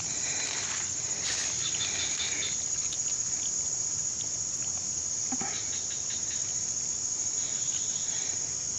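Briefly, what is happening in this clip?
A steady high-pitched insect chorus, like crickets, with faint intermittent chirps over it.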